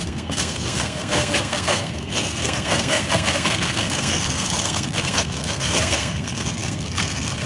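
Plastic bag crinkling and rustling as crumbled jaggery is shaken out of it into a plastic jar, with irregular small crackles throughout.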